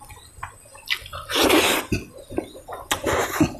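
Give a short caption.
Close-up eating sounds of a person eating curry and rice by hand: wet chewing and lip smacks, with several longer wet slurps.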